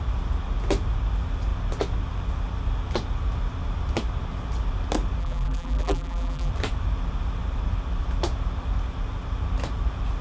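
Rigid plastic toploaders holding baseball cards being set down on a table one after another, a sharp click about once a second, over a low steady hum.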